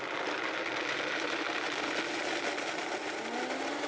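A high-speed countertop blender runs, grinding almonds and water into a thick paste. The motor and grinding noise is loud and steady, and the motor's pitch rises slightly near the end.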